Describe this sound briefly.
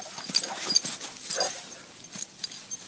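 An English Mastiff and an Irish Terrier playing rough tug of war.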